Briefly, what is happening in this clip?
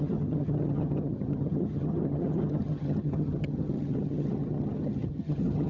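Wind buffeting an outdoor microphone.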